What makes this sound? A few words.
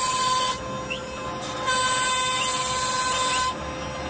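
CNC router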